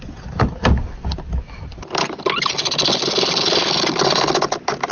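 A few knocks of handling, then for about two and a half seconds a dense, rapid clatter as a tool runs in the fuse box mounting bolt.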